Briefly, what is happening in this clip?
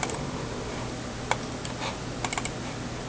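Computer keyboard typing.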